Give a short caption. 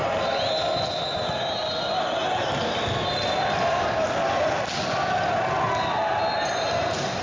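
Indoor volleyball rally in a gymnasium: a few sharp ball strikes and short high shoe squeaks on the court, over steady crowd chatter and shouting that echoes in the hall.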